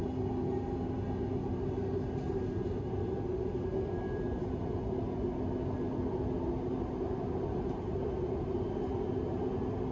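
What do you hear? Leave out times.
Dubai Metro train running steadily between stations, heard from inside the carriage: a continuous rumble of wheels on rails with a steady low hum.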